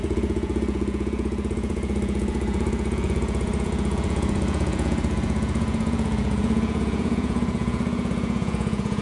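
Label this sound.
motorcycle engine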